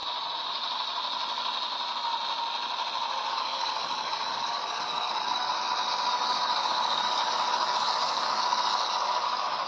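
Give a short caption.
Sound decoder and speaker in a model Irish 121 class diesel locomotive.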